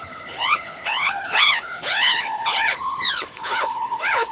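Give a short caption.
Newborn Tibetan terrier puppy squeaking and whimpering.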